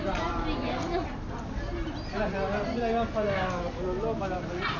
Soundscapes > Urban
Caleta de Pescadores Valparaiso
Soundscape with seagulls in a fishermen's little port in Valparaiso, Chile.
america, Chile, field, fishermen, recording, seagulls, south, Valparaiso